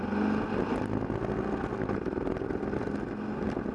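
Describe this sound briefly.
Kawasaki KLR650 single-cylinder engine running under way on a dirt road, its pitch rising and dropping back several times as the rider changes speed.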